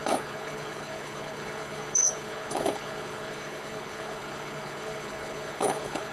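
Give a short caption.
1955 Logan 11x36 metal lathe running with a steady hum while an inside chamfer tool in its collet cuts the mouths of .308 Winchester brass cases.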